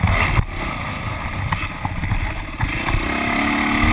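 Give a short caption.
Motocross dirt bike engine revving hard under racing, its pitch rising and falling as the throttle is worked, heard from a camera mounted on the bike.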